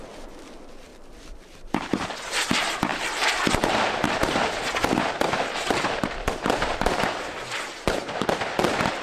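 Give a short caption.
Consumer New Year's fireworks.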